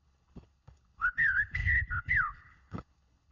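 A man whistling a short home-calling whistle of a few notes that slide up and down, about a second in, into a microphone, with a brief echo trailing after it. It is the family whistle a mother used to call her child home, like a ringtone.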